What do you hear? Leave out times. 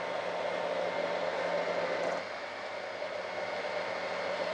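Electric mixer-grinder (blender) motor running steadily, blending a liquid mango, cream and condensed-milk mixture.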